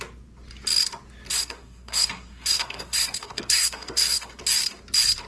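Hand ratchet with a 5/16-inch Allen socket clicking in quick repeated strokes, about two a second from about half a second in, as bolts are run down snug before being torqued.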